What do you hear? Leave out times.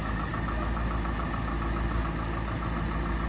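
Tractor diesel engine running steadily at an even speed, with no revving.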